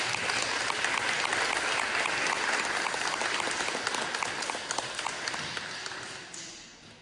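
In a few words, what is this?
audience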